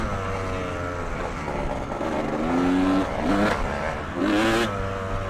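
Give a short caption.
Motocross bike engines racing on the track, the engine note revving up and dropping back again and again as the throttle is worked through the corners and gears.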